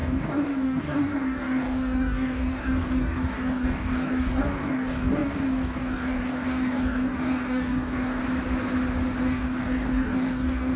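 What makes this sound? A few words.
motorboat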